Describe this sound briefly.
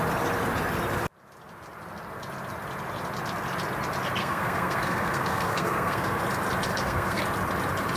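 Outdoor ambience: a steady background hum with scattered short bird calls.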